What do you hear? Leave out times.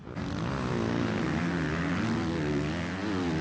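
Motocross dirt bikes racing, several at once, their engines revving up and down in quick waves as the riders work the throttle through the corners. The sound breaks off briefly a few times.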